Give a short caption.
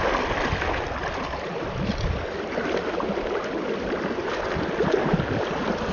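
Steady rush of fast-flowing river water in a shallow riffle close by.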